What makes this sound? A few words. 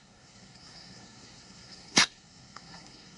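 machete on bamboo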